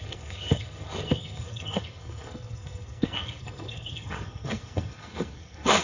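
Crackling and rustling of leaves and undergrowth, like footsteps moving through ground cover, with a run of short high chirps in the first half. One louder brushing burst comes near the end.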